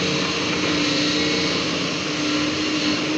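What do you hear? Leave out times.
JCB tracked excavator's diesel engine running steadily under load as the boom and bucket work.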